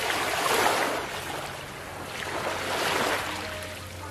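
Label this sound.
ocean waves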